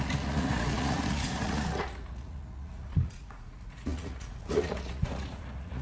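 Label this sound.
suitcase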